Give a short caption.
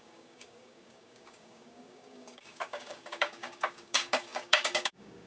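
Hardwood pieces knocking and clattering as a breadboard end is handled and seated onto the tabletop.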